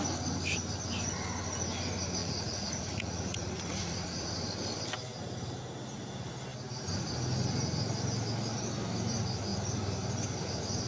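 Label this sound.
insects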